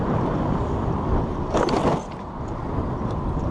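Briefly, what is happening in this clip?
Busy street traffic noise, a steady rumble of passing vehicles.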